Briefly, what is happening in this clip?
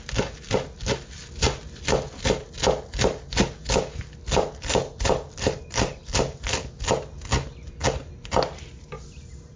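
Chef's knife chopping fresh cilantro on a wooden cutting board.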